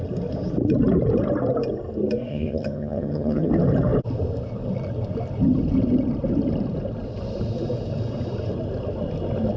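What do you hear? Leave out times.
Scuba regulator breathing heard underwater.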